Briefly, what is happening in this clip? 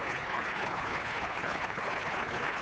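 Theatre audience applauding steadily: dense, continuous clapping from a large house that holds at an even level throughout.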